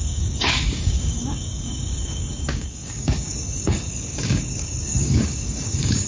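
Night chorus of crickets and other insects, a steady high-pitched trill. Over it, a scattering of sharp clicks and knocks that come more often from about three seconds in.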